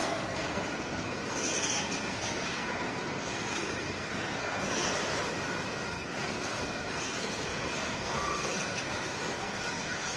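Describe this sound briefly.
Covered hopper cars of a Union Pacific freight train rolling past close by: a steady rumble and rush of steel wheels on rail.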